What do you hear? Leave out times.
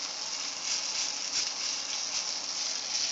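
Flour-coated squirrel pieces pan-frying in shallow oil, a steady sizzle.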